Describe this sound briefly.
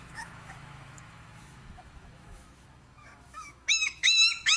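Young puppy whimpering and yelping in short high-pitched cries.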